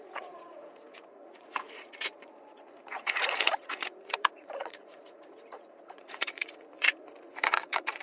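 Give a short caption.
Ratchet wrench clicking in short runs and metal tools clinking while intake manifold bolts are loosened and taken out, over a faint steady hum.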